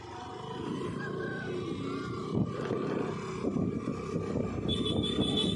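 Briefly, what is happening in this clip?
Motorcycle running on the road, a steady low rumble.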